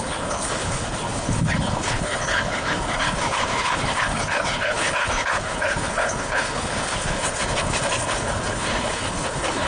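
A dog panting, about three or four quick breaths a second, strongest from about two to six seconds in, with one soft thump about one and a half seconds in.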